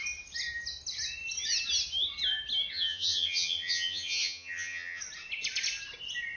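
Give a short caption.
Several wild songbirds of different species singing together in rapid, overlapping chirps and warbles.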